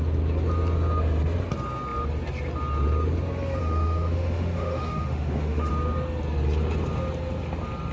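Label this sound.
motor grader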